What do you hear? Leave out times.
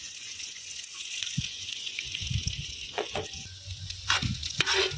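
Chopped onions sizzling in hot oil in a large kadai.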